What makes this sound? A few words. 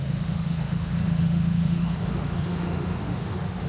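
engine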